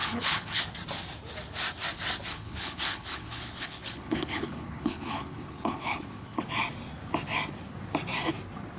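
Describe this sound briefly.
Hands rolling a rope of dough back and forth on a floured wooden board, a repeated rubbing.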